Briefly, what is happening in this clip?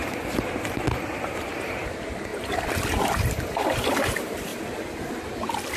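Shallow water sloshing and splashing around a man's legs as he wades and hauls in a cast net line, with scattered sharp splashes over a steady noisy background.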